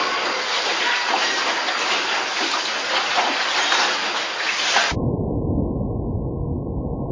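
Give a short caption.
Steady rushing and splashing of water around a rowed boat under a cave roof.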